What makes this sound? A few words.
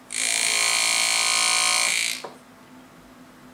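pneumatic engraver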